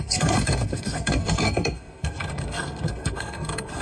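Glass flood bulb being unscrewed by hand from an old outdoor light fixture's metal socket: a run of scraping clicks and clinks, busiest in the first two seconds, then fewer and quieter.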